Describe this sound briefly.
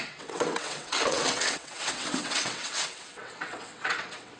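Solar panel being unboxed: cardboard shipping box scraping and rustling as it is opened and the panel is slid out, with irregular knocks and clatters.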